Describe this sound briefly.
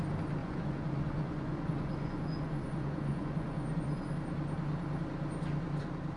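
City bus's diesel engine running steadily as the bus drives in town traffic.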